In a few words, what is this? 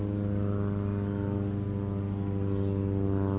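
motor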